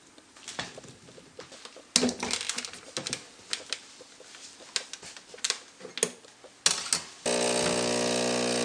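Clicks and knocks of ground coffee being tamped and the portafilter handled. About seven and a half seconds in, the pump of a Breville Barista Pro espresso machine starts and hums steadily as the shot is pulled.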